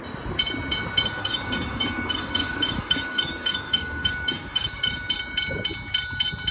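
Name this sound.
crossing bell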